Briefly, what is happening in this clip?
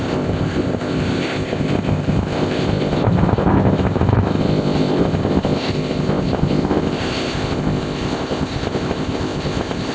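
Wind rushing over the microphone of a moving motorcycle, with the motorcycle running underneath: a loud, steady noise.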